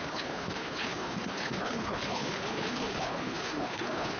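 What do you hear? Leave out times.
Several people talking indistinctly among themselves, with scattered footsteps of people in waders crunching on gravel over a steady background rush.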